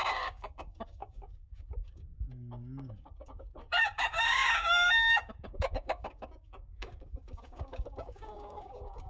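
A rooster crows once, loudly, about three and a half seconds in, for about a second and a half, its pitch falling away at the end. Softer clucking comes before and after it.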